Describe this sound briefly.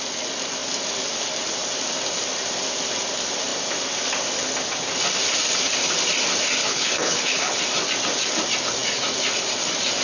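Chopped mushrooms, garlic and shallots sizzling steadily in a stainless steel skillet.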